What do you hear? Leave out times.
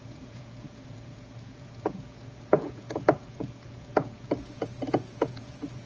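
A string of small, irregular clicks and ticks, about a dozen, from a TWSBI Eco piston-filler fountain pen being filled in an ink bottle as its piston knob is twisted to draw ink.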